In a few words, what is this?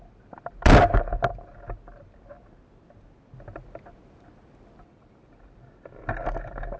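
speargun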